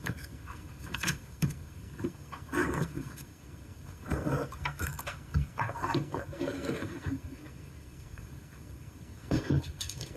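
Irregular clicks, light knocks and short scrapes of 3D-printed plastic robot-figure parts being handled and moved against each other, with a cluster of sharp clicks about nine and a half seconds in.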